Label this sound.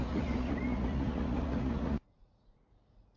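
toy concrete mixer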